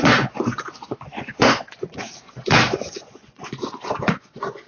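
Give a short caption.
Cardboard case of trading-card boxes being handled and opened: flaps pulled back, sealed boxes scraped out and knocked down onto a stack.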